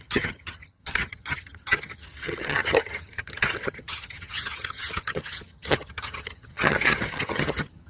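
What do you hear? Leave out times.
Snow being scooped and packed into a plastic bucket holding hockey pucks.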